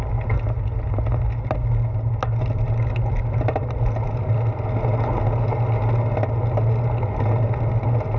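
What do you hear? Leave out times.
Steady low rumble of a bicycle rolling over pavement, heard through a handlebar-mounted GoPro in its housing: tyre and road vibration carried up the handlebar, with small scattered clicks and rattles over bumps.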